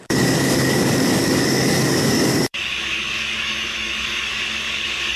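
Aircraft engine noise in flight, heard from on board: a loud steady run that cuts off abruptly a little under three seconds in, followed by a quieter steady drone with a low hum.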